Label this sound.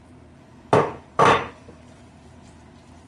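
glass container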